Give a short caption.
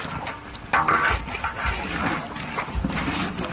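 A metal spatula stirs and scrapes a thick red sauce sizzling in a large wok, in uneven strokes.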